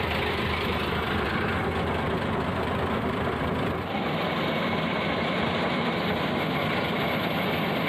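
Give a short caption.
Komatsu bulldozer's diesel engine idling steadily.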